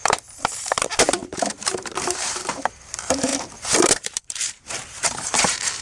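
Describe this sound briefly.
Leather boots stomping on and crushing fast-food garbage (clear plastic cups and paper containers): a long run of irregular crunches and crackles as the plastic cracks and the paper crumples, several of them loud stomps.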